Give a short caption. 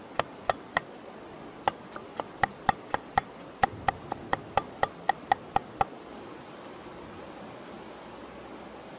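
Cleaver chopping pineapple on a chopping board.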